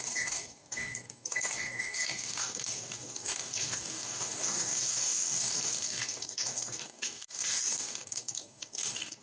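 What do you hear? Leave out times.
Pine nuts being stirred with a silicone spatula as they fry in a stainless steel frying pan, rattling and clicking against the metal in quick irregular ticks.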